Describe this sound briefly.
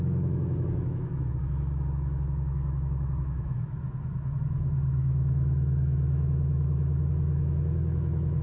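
Chevrolet Camaro SS's V8 heard from inside the cabin while driving: a steady low drone with road noise.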